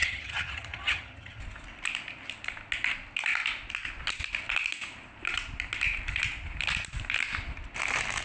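A stiff clear-plastic blister pack being peeled and torn open by hand, crackling and crinkling in quick, irregular snaps.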